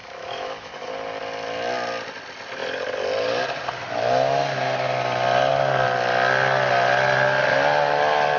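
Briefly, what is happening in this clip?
Rokon two-wheel-drive motorcycle's engine running and being revved as the bike rides through snow.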